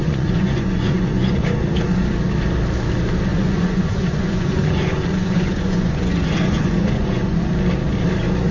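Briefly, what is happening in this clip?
Side-by-side UTV engine running steadily at trail-crawling speed, with frequent knocks and rattles as the vehicle rolls over rocks.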